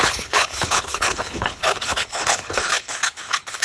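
Scissors snipping through a glossy magazine page, a quick irregular run of short cuts, several a second, with the paper rustling as it is turned.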